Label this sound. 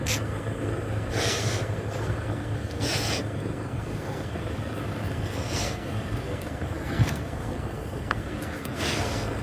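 sniffing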